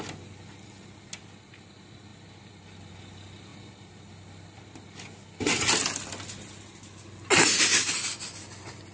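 A cat's leap from a snow-covered car roof gone wrong: two loud, rough, crashing scrapes about two seconds apart, each dying away over a second, over a steady low hum.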